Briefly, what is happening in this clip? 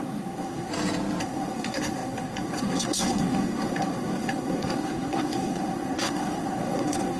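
Metal tongs click against a terracotta dish several times in quick succession as a piece of bread is dropped into a manganese heptoxide mixture (potassium permanganate with sulfuric acid). Sparse small pops and crackles follow from the reacting mixture.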